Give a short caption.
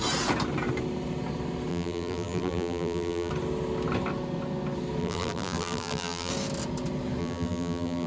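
Compact tracked excavator's engine running steadily at working speed.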